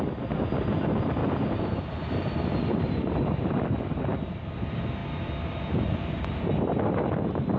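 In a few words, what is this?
wind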